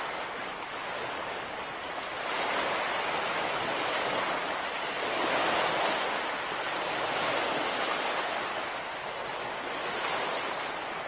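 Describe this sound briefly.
Small waves of a shallow salt lake lapping at its shore.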